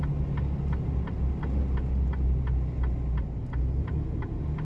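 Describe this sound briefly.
Heavy truck's diesel engine and road noise heard from inside the cab, a steady low rumble as the truck rolls slowly toward a stop. A fast, faint ticking runs over it for most of the first two-thirds.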